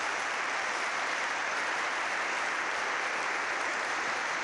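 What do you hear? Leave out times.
An audience applauding.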